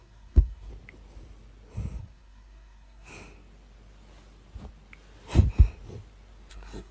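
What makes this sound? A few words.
cat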